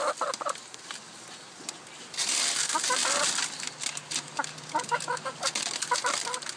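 Chickens clucking in short, repeated calls, with scattered sharp taps and a brief rustle about two seconds in.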